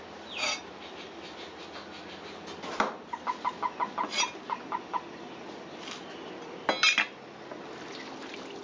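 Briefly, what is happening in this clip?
Kitchen food-preparation noises: metal utensils and dishes clinking and knocking.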